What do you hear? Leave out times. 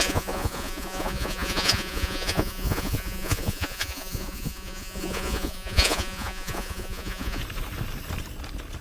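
Mountain bike riding down a rocky dirt singletrack: a steady low rumble of wind on the microphone and tyres on dirt, with frequent sharp rattles and clacks from the bike as it goes over rocks.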